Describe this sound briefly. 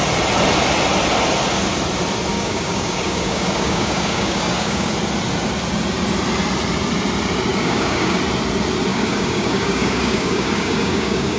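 Bucher Municipal V65 mechanical road sweeper at work: a steady engine and machinery drone with a faint constant whine, over the rushing scrub of the spinning channel brush and water spray on the road.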